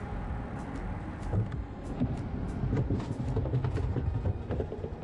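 Handling noise close to the microphone: irregular knocks and clatter from about one and a half seconds in, over a steady low rumble.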